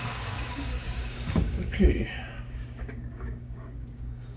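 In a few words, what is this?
rotary tool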